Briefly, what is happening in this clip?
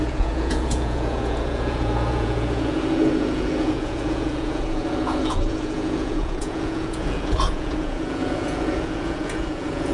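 Branson 5220C compact tractor's diesel engine running steadily as its loader grapple digs into a pile and lifts a stump root ball, with a few sharp knocks along the way.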